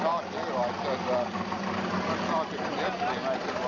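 Several men's voices talking and laughing over one another, the words not clear, over a steady background noise.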